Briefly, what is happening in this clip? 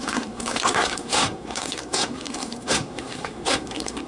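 Red foam-ball slime (floam) being pressed, stretched and squeezed by hand, giving dense, irregular crunching and crackling with sharp pops as the beads shift and the slime tears.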